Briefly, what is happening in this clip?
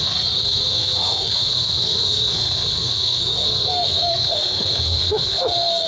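Steady high-pitched chorus of insects.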